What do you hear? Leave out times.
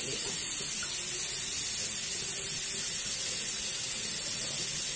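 Steady high-pitched hiss of the recording's background noise.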